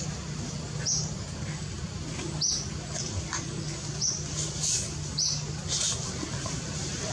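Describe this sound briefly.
Many short, high-pitched animal chirps and squeaks at irregular intervals.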